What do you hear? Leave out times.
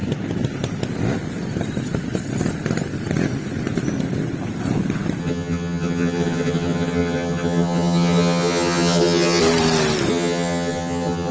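Trials motorcycle engine running as the bike works through the section.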